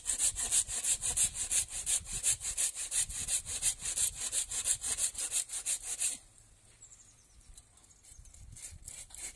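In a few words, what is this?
hand saw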